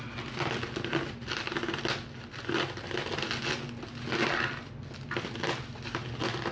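Plastic bubble wrap crinkling and crackling in irregular bursts as a wrapped parcel is handled and slit open with a box cutter.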